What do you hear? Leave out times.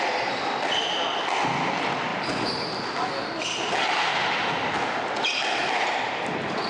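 Squash ball being struck and rebounding off the court walls, with sneakers squeaking on the wooden court floor, in a reverberant hall with a steady background of voices.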